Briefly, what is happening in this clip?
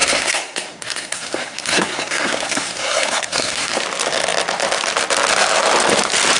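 Packaging being handled during an unboxing: a plastic-coated wrapper crinkling and tearing, with a cardboard box and styrofoam insert rustling and clicking as they are moved.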